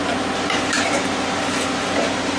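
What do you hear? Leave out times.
A utensil tapping and scraping against the inside of a plastic Ninja blender jar a few times as thick cake batter is pushed down off the sides, over a steady low hum.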